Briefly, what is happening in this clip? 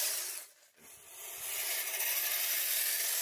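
Kyosho Blizzard RC snowcat's twin Traxxas Titan 380 electric motors whining through the drivetrain as the plastic tracks drive it and push its plow blade through light snow. It runs in four stretches of throttle.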